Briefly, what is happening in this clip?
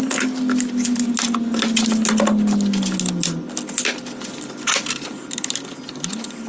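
Steel parts clinking and knocking as a drawbar rod, shaft collars and pins are handled and fitted on a wooden workbench: many short, sharp clicks at irregular intervals.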